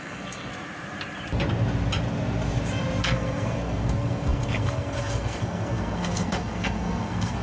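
A steady mechanical hum in the pop-up camper's kitchen, with a few sharp clicks and clinks of a spatula on a frying pan at the stove. The hum and clatter begin suddenly about one and a half seconds in, after a quieter stretch of outdoor ambience.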